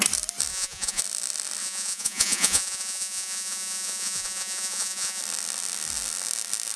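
Electric arc welding on a steel go-kart frame, tack-welding the live axle's bearing hangers in place: a steady crackling hiss from the arc that starts about a third of a second in, with a few sharp pops in the first three seconds.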